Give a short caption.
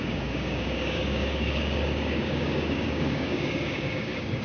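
A large ferry's engines running with a steady low rumble, with water churning along the hull as the ship berths.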